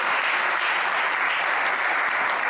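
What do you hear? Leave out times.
Audience applauding.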